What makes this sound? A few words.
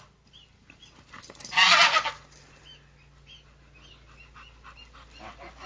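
dog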